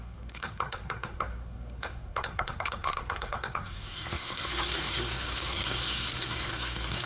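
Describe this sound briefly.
A five-cup drip coffee maker.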